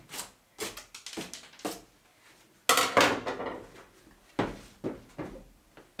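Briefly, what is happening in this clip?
Plywood floor sheet being handled and worked into place on a bus floor frame: an irregular run of wooden knocks, thumps and short scrapes.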